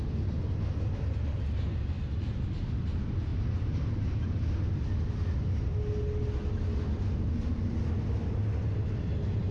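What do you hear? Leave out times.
Double-stack intermodal well cars rolling past close by: a steady, loud low rumble of steel wheels on rail, with faint whining tones that come and go and a few clanks.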